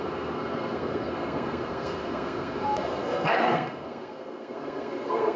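A dog barks once, loud and short, a little past halfway, then a quieter, shorter call comes near the end, over a steady background hum.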